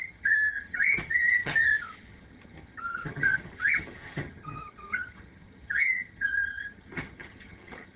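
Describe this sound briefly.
Male cockatiel whistling a string of short rising and falling notes, mimicking the noises its owner makes to it. A few sharp clicks and two brief stretches of kitchen noise come between the notes.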